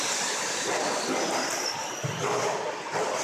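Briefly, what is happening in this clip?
Radio-controlled stadium trucks racing on an indoor dirt track, their motor noise and tyre noise swelling and fading as the trucks pass near and away.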